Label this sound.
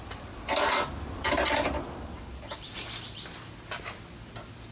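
lug wrench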